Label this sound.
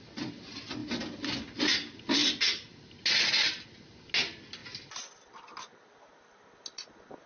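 smoker door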